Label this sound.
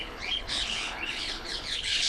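parrot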